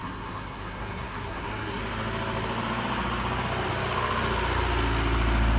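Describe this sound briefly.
A car approaching.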